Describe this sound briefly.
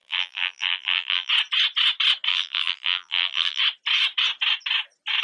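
Yellow-vented bulbuls calling.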